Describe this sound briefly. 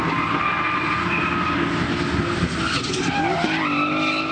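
Toyota Supra drift cars running at high revs while their rear tyres screech and spin, sliding sideways.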